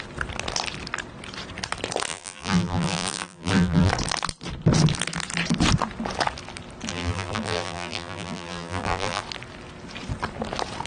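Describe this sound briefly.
Hands stretching, folding and poking a glossy red slime, making a dense run of sticky crackles, pops and clicks.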